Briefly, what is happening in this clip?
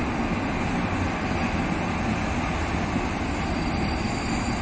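A train running past on the line, a steady rush and rumble of wheels on rails.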